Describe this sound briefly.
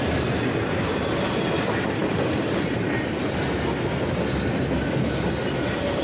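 Double-stacked container well cars of a CSX intermodal freight train rolling past: a steady rumble and clatter of steel wheels on the rails, with a few sharp clicks along the way.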